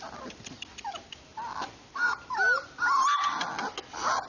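Three-week-old Border Collie puppies squeaking and whimpering in short high cries that bend up and down, several in quick succession from about two seconds in. The owner puts the squeaking down to the puppies getting cold.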